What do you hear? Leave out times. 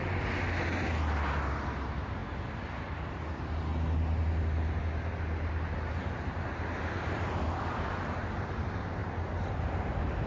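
Outdoor road traffic with a low wind rumble on the microphone.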